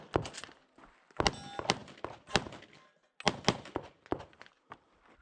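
A rapid string of pistol shots fired through a Limited-division stage, with a short pause about three seconds in. A steel target rings after one of the shots about one and a half seconds in.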